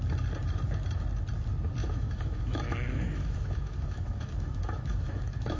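Shopping cart rolling along a hard store floor: a steady low rumble from its wheels, with the wire basket clicking and rattling.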